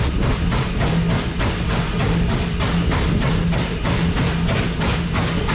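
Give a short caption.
Norfolk & Western 611, a class J 4-8-4 steam locomotive, working under way: its stack exhaust makes an even, rapid beat of chuffs ("stack talk") over a steady low hum.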